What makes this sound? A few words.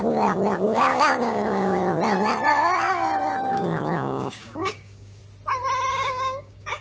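cat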